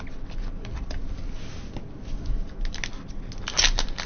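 A foil Upper Deck hockey card pack being torn open by hand: sharp crackling and crinkling of the wrapper that starts about three and a half seconds in, after a few quiet seconds.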